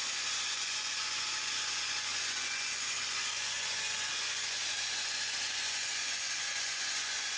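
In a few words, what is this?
track saw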